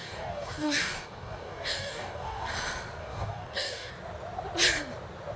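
A young woman gasping for breath, worn out, about once a second, the loudest gasp about four and a half seconds in, over a low steady rumble.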